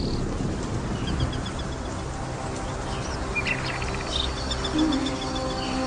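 Birds calling in a film soundtrack's nature ambience, with short repeated chirps, over a low rumble that fades away; a steady swell of ambient noise comes in about two and a half seconds in and eases off near the end, with faint sustained tones beneath.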